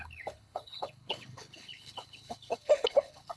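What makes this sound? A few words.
chicken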